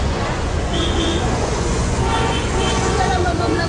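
Busy open-air market: background voices of vendors and shoppers over a low, constant traffic rumble, with a short steady tone about a second in.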